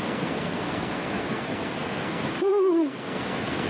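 Steady rush of ocean surf, broken about two and a half seconds in by a short hooting shout from a person, its pitch rising slightly and then falling away.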